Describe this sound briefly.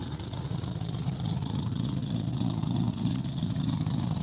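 Modified 2005 Mustang idling with a thumping cam sound from aftermarket Hot Rod Cams camshafts, heard through an SLP Loudmouth exhaust.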